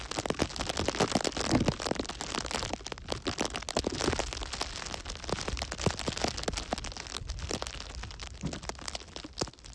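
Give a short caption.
A dense, crackling patter of falling snow hitting the microphone, with several low, heavy thuds of firewood rounds being set into a pickup's bed.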